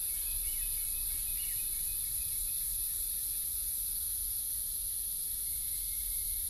獅頭山公園, Jinshan District - in the Park
Park entrance, Cicadas cry, Bird calls, Traffic Sound
Sony PCM D50+ Soundman OKM II
New Taipei City, Taiwan, 11 July, ~09:00